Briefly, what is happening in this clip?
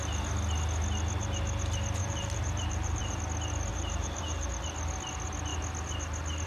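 Crickets trilling steadily.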